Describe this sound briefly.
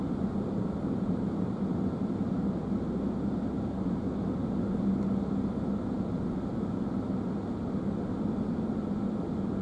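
Steady engine and tyre noise of a car driving along at road speed, with a constant low hum.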